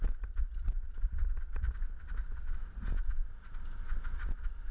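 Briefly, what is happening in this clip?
BMX bike ridden fast over dirt jumps, heard through a GoPro's microphone: heavy wind buffeting with a steady hiss, and frequent knocks and rattles from the bike and tyres hitting the dirt on takeoffs and landings.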